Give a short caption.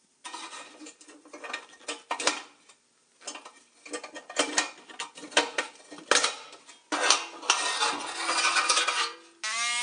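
Rusty pressed-steel toy parts handled and worked apart, with clicks, scrapes and metal clatter.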